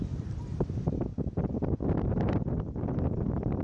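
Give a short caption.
Wind buffeting the camera microphone, a loud, steady low rumble.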